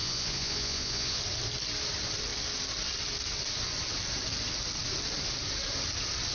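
Stuffed bitter gourd pieces sizzling gently in oil, a steady hiss, with a few faint taps of a spatula as the pieces are turned over.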